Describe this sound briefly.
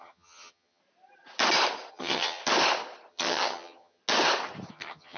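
Semi-automatic pistol fired over and over in quick strings.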